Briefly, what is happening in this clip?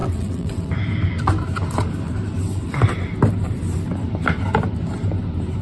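Folding cardboard game boards being handled: several light knocks and taps of thick board against board and the box, with a short sliding rub, over a steady low hum.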